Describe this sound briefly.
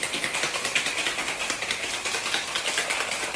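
Clinks and knocks of a steel Boston cocktail shaker.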